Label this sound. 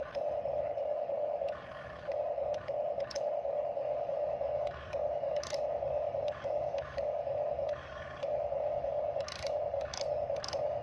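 RC excavator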